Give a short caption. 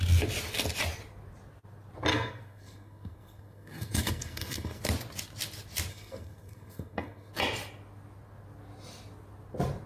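A chef's knife slices a peeled sweet potato into sticks on a wooden cutting board.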